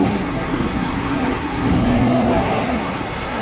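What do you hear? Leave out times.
V8 engine of a Cobra 427 roadster being revved.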